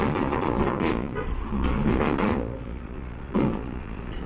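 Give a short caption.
Two steel loading ramps of a flatbed tow truck being slid out from under the bed.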